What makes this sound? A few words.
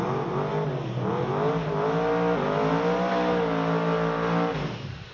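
car engine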